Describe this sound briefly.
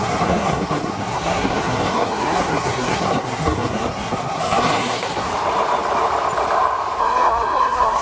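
WDG 3A diesel locomotive running as it approaches.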